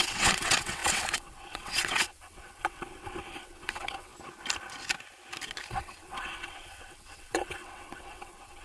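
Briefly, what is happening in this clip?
Scraping, rustling and sharp knocks of an action camera being handled against a paragliding harness, over steady noise.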